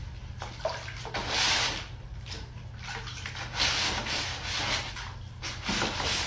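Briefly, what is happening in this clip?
Gloved hands mixing and scooping wet plaster in a plastic bucket.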